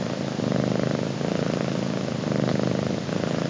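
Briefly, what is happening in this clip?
Cat purring close up, steady and pulsing in a slow, even rhythm, from a grey mother cat and her newborn kittens as they nurse.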